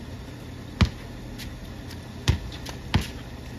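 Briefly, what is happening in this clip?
Basketball bouncing on a concrete driveway: single sharp, irregularly spaced dribbles and bounces.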